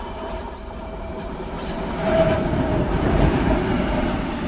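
TEM2 diesel-electric shunting locomotive passing close by: the diesel engine's drone and the wheels running on the rails grow louder to a peak about two and a half seconds in, then begin to fade as it goes past.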